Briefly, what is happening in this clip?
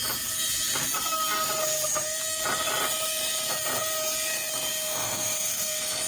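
Battery-powered micro drilling pen for phone CPU grinding running freely with a steady high whine and hiss, and a few light knocks as it lies on the bench.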